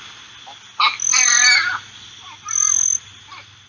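Rainforest ambience: an insect trills in short, high, steady bursts about every second and a half. A wavering animal call comes about a second in.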